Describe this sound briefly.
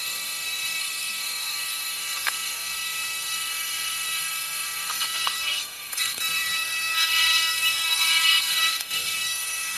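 End mill on a milling machine cutting an aluminium billet: a steady high, many-toned whine from the cut. It dips briefly several times.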